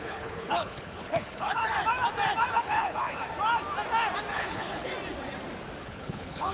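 Footballers' shouts and calls on the pitch of an empty stadium, with no crowd noise: a burst of short calls that rise and fall in pitch in the middle, and two more near the end. A few sharp knocks of the ball being kicked are mixed in.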